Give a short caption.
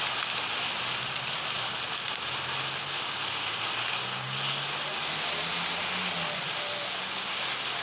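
Homemade rocket candy burning on an Xbox 360 circuit board.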